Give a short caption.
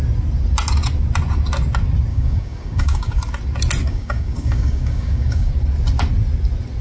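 Scattered light clicks and taps of a screwdriver and small plastic parts as screws are worked out of a trolling motor's control head housing, over a low steady rumble.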